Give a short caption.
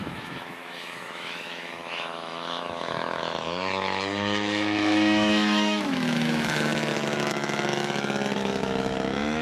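Radio-controlled T-28 Trojan model airplane's motor and propeller running in flight.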